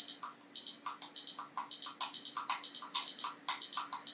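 iRepair MS1 preheating platform's control panel beeping as its temperature button is pressed over and over: a short high beep with a key click about twice a second, each press raising the set temperature by 10 degrees.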